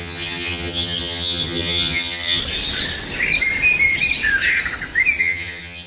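Many birds chirping and trilling in quick bursts over a faint steady rush of falling water, fading out near the end.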